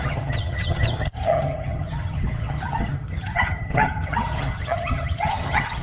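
Hog-hunting dogs barking in the distance: a scattered string of short barks that starts about one and a half seconds in.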